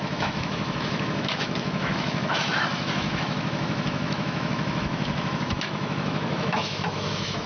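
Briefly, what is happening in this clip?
Steady hum of running electric machinery with scattered clicks and knocks of handling.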